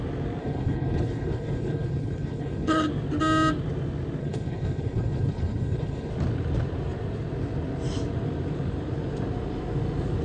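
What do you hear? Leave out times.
A car driving along a paved road, heard from inside: steady engine and tyre rumble.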